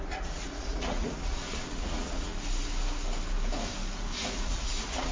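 A spatula stirring and scraping cooked poha around a steel kadai, with soft irregular scrapes and light knocks over a steady hiss.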